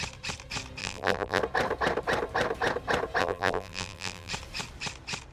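Airsoft rifle firing a fast string of shots, about six or seven a second, stopping suddenly near the end.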